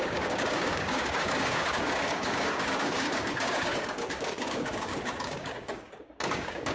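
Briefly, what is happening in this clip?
Firecrackers packed inside burning Dussehra effigies going off in a rapid, near-continuous barrage of bangs. A few separate bangs come first.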